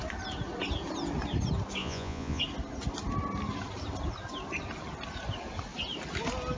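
Small birds chirping: short high calls, each dropping in pitch, repeating every second or so over a low rumbling background.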